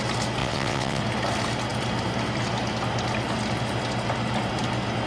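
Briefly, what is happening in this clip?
Hot cooking oil sizzling and crackling steadily around a freshly deep-fried whole chicken as it drains in a strainer basket over the frying pot, with a steady low hum beneath.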